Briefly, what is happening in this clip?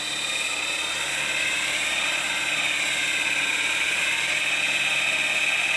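Radio-controlled model helicopter's motor and rotor whine, faint while it flies at a distance.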